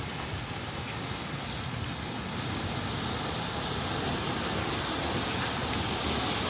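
Hundreds of matchsticks catching in a chain and burning: a steady rushing hiss of flame that grows gradually louder as the fire spreads round the ring.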